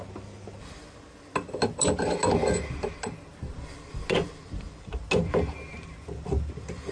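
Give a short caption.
Scattered sharp metal clicks, clinks and knocks from handling parts at a small antique metal lathe, as a brass rod is fitted into its three-jaw chuck. The lathe is not running.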